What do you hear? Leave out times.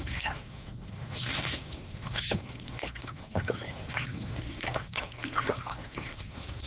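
Canoe paddling.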